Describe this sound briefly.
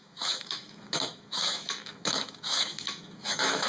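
Metal ruler swung back and forth flat along a tabletop, clacking as it strikes and knocks wooden nickels out from the bottom of a stack one at a time.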